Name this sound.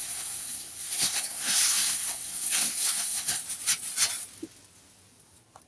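tissue paper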